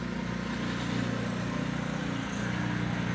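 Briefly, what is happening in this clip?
Walk-behind snowblower engine running steadily as it clears snow, a constant even drone.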